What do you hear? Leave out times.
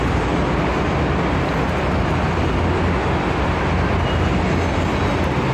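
Steady low rumble and hiss of busy road traffic heard from high above, with no distinct single vehicles standing out.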